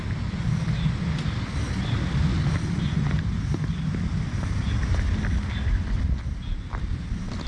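Wind buffeting the camera microphone: a loud, fluttering low rumble. A faint high chirp repeats about once a second behind it.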